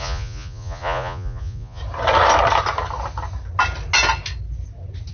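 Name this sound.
dishes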